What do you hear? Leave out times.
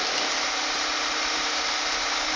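A vehicle engine idling steadily under a loud even rush of noise.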